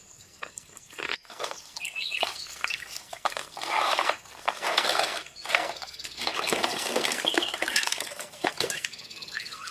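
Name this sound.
hose water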